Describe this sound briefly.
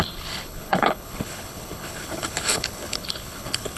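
Wood being chopped with a blade at camp.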